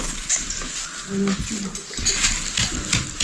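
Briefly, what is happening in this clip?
Knife cutting dried food on a plastic sack.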